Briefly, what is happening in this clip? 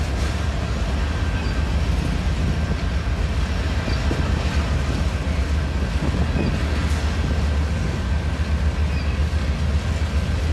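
Freight cars of a mixed manifest train rolling past close by: a steady, loud low rumble of steel wheels on the rails.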